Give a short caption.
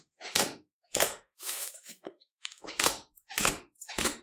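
Fingers poking, pressing and pulling at fluffy slime, with kinetic sand mixed in, making rapid, irregular sticky pops and crackles as trapped air pockets burst.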